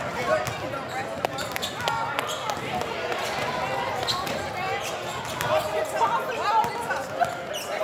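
Voices talking in an echoing gym, with a few scattered sharp knocks of a basketball bounced on the hardwood floor.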